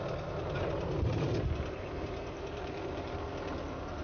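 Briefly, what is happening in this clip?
Furukawa excavator's diesel engine idling steadily, heard close to the undercarriage.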